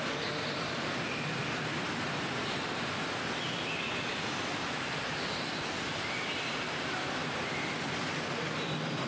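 Steady rushing water in the otter exhibit pool, an even hiss with no change in level. Faint short high-pitched sounds come through it now and then.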